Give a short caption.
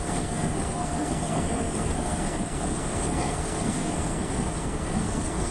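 Enshu Railway 1000 series electric train running steadily along the line, a continuous rumble of wheels on the rails with a steady hum from the train's running gear.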